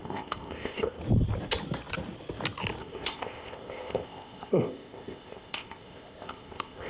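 A person chewing food close to the microphone, with many sharp wet mouth clicks and smacks.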